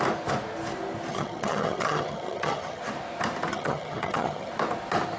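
Screw cap of a plastic diesel fuel tank being handled and screwed shut: a run of irregular, sharp plastic clicks and knocks.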